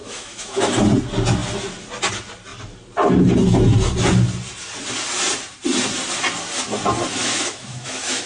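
Cardboard box and clear plastic wrapping rustling and scraping as a wet-and-dry vacuum cleaner is lifted out of its box and handled, in irregular bursts with the loudest scrape about three seconds in.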